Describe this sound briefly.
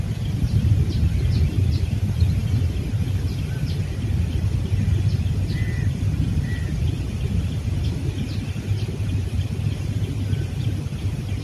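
Outdoor ambience.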